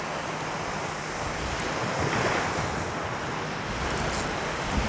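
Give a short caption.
Ocean surf washing onto a beach, with wind buffeting the microphone.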